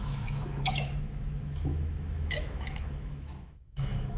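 Men drinking from glasses at a table: quiet swallowing with a couple of sharp clicks of glass, over a steady low hum. The sound drops out briefly near the end.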